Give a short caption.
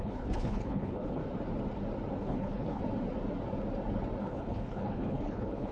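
A car driving at steady speed: constant road and engine rumble.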